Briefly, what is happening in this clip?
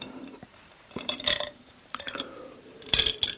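Ice cubes clinking against a glass jar mug of cola as it is handled and drunk from.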